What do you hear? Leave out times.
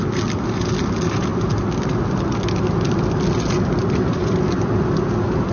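Steady cabin noise of a Boeing 737-900 airliner in cruise: a constant low drone of engines and rushing air, with a few faint clicks of the meal tray and wrappings being handled.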